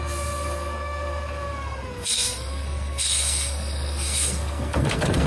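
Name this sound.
garbage truck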